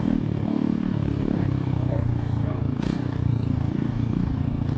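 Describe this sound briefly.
Motorcycle engine running while riding, its pitch rising and falling as the rider speeds up and eases off.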